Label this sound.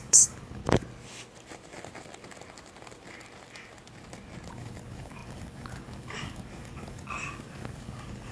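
person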